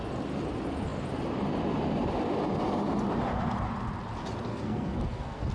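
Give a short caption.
Wind buffeting the camera microphone on a moving bicycle, a low fluttering rumble.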